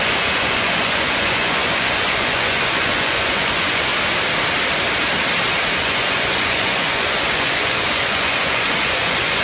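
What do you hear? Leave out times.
Loud steady rushing, hissing noise from the overhauled ACE 600-1 running on its test bench as the test pressure builds toward about 40 psi.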